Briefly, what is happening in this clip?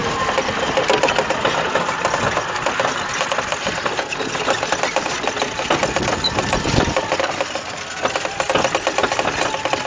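Battery-electric golf cart driving: a faint steady motor whine under continual rattling and clicking from the cart.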